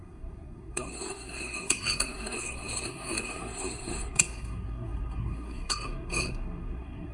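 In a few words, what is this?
spoon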